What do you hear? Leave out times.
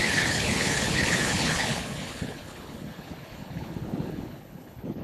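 LNER Class 801 Azuma train passing through at speed, a loud rush of wheels on rail and air.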